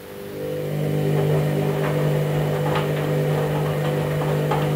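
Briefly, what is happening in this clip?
Candy Grand'O Vita front-loading washing machine turning its drum during a wash.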